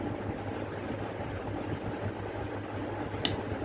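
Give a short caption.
Sharp clicks and taps from a green plastic automatic wire stripper being handled.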